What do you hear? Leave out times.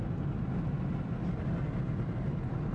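Steady, loud rumble of a car driving on an asphalt road: engine and road noise.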